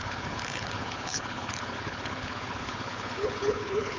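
A CS6000 spinning reel being cranked to retrieve a lure, a steady mechanical whir, over a constant background hiss.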